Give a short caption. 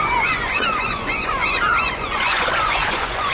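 A large flock of geese calling, many short calls overlapping without a break.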